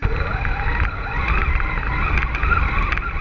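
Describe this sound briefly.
Onboard sound of an Axial Wraith RC crawler driving over gravel and rough dirt: electric motor and gear whine with steady high tones, with many sharp clicks and rattles from the wheels, stones and chassis.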